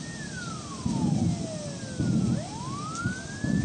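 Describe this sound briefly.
Emergency vehicle siren wailing.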